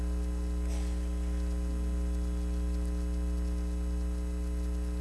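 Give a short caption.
Steady electrical mains hum, a low buzz with a ladder of overtones, unchanging throughout.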